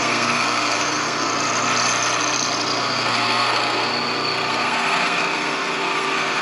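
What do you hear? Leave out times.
Vertical milling machine running.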